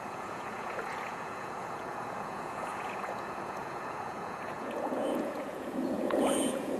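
Kayak paddle strokes: water swishing and trickling off the paddle blades against a steady faint hiss, growing louder with splashing and a few sharp clicks about five to six seconds in.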